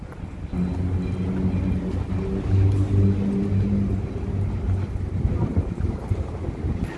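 Street traffic: a motor vehicle's engine running with a low, steady hum for a few seconds, then fading out. Wind rumbles on the microphone.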